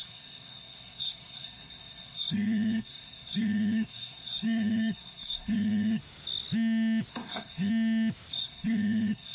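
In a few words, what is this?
mobile phone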